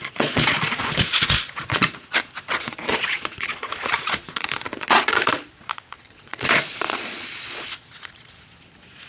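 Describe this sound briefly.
Rubber balloons being rubbed and handled in the hands, making crinkly, tearing rustles in several bursts with quiet gaps between them.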